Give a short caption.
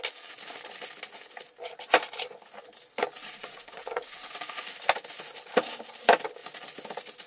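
Aluminium foil crinkling and crackling as it is wrapped and pressed by hand around a clay tagine, with irregular sharp crackles, some louder than others.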